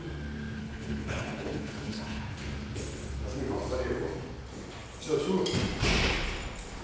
berlin, ohlauer str., waschsalon - laundry ambience
Berlin Ohlauer Str, Wachsalon / laundry morning ambience, technicians testing cash machine
(Zoom H2)